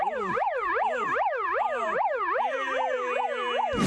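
Handheld megaphone's built-in siren sounding a rapid warbling wail that sweeps down and up about three or four times a second. A steady tone joins it near the end.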